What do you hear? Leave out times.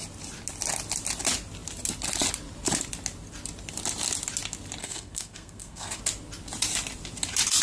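Clear plastic packaging bags crinkling and rustling in irregular bursts as toy launcher parts in them are handled.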